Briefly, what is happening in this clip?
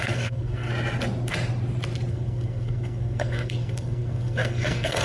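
A small knife slitting packing tape on a cardboard shipping box, with irregular scraping, ripping and crinkling of tape and cardboard and scattered sharp clicks.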